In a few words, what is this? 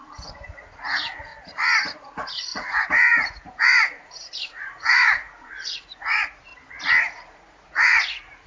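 crow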